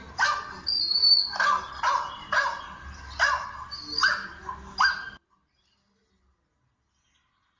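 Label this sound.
dog bark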